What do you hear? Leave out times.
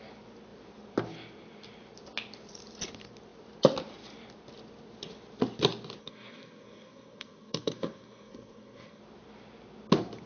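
Sneakers and a cardboard shoe box being handled: scattered rustles, light knocks and taps as the shoes are lifted out and set on the box.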